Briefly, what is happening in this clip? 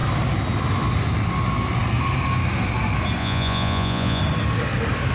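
Diesel engine of a ground-levelling construction machine running steadily amid traffic.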